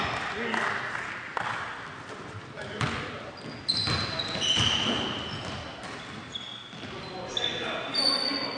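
Basketball game in a gym: the ball bouncing on the hardwood floor, sneakers squeaking in short high squeals, and players' voices calling out, all echoing in the large hall.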